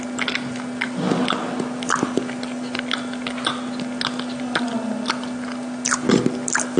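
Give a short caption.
A person eating spaghetti: chewing, with many small sharp clicks as the fork twirls on the plate, over a steady low hum.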